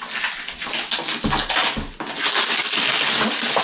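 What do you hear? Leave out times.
Rummaging through a cardboard box full of packing peanuts: continuous crunching and rustling of foam and cardboard with quick crackles, as a boxed plastic model kit is lifted out.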